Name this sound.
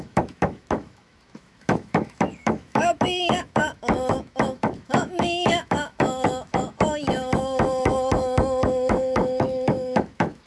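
frame drum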